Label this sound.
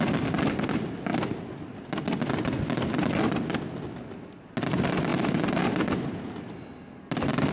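fireworks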